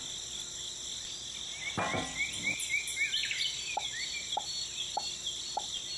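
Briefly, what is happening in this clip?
Steady chirring of insects with bird chirps, broken by light knocks and taps from small parts being handled.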